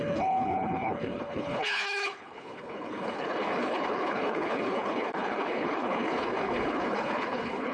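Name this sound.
crossing siren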